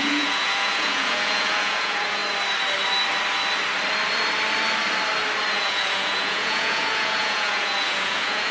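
Handheld hair dryer with a comb attachment blowing on long wig hair. It spins up at the very start with a rising whine, then runs steadily with a loud rush of air and a high motor whine.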